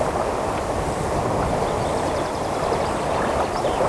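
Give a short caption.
River water running over a shallow, stony stretch.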